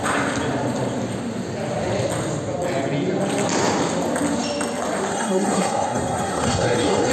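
Table tennis ball clicking off paddles and bouncing on the table in a few sharp knocks, over a steady background of voices in a large hall.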